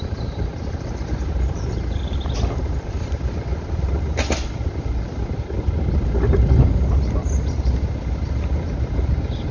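Steady low rumble of a vehicle driving along a rough track, with a single sharp knock about four and a half seconds in.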